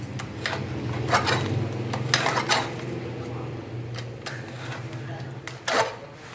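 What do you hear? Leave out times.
Lever-arm guillotine herb cutter slicing a dried Phellinus (nấm thượng hoàng) mushroom cap into thin strips.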